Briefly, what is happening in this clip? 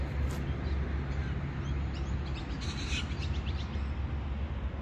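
Birds calling outdoors.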